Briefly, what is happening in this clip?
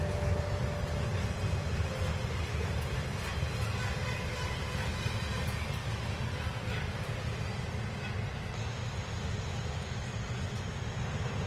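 Intermodal freight train's flat cars, loaded with highway trailers and containers, rolling past: a loud, steady rumble and clatter of steel wheels on rail.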